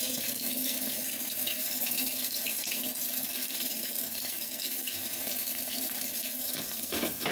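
Water spraying into a vertical modular top-load washer's tub as it fills, a steady hiss over a low hum from the machine. A brief louder knock comes near the end.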